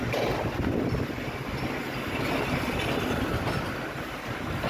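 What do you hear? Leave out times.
A departing passenger train of MÁV M41 "Csörgő" diesel locomotive and InterRégió coaches: the coaches' wheels click over the rail joints over a steady diesel engine drone.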